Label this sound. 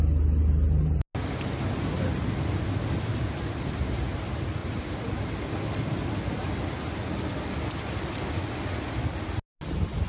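rainstorm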